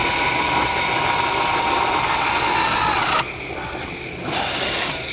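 Pneumatic air drill running and boring through thin aluminium aircraft skin, a steady high whine for about three and a half seconds, then a second shorter burst about a second later. A short thump right at the end.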